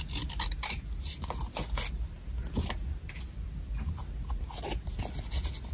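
Scissors snipping through colored origami paper, a handful of faint short cuts in small clusters, trimming off the excess paper.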